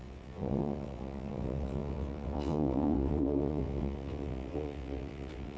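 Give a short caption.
Rolling thunder.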